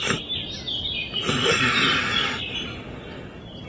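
Soft birdsong chirping in a quiet morning ambience, with a man's low, breathy groan about one and a half seconds in.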